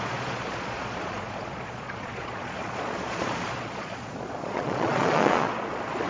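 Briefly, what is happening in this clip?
Sea waves washing in slow surges, with short, high bird chirps, single or in pairs, heard several times.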